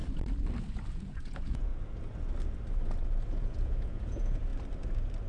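Wind buffeting the microphone: a steady, heavy low rumble with no break.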